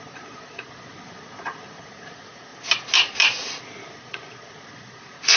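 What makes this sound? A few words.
tool handling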